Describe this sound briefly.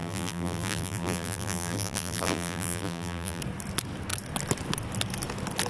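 Footsteps on a snowy path.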